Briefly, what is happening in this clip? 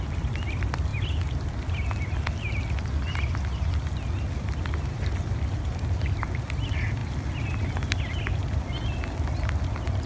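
Light rain falling on a lake, a steady hiss with scattered drop ticks over a constant low rumble, and many short high chirps from swifts twittering as they fly over the water.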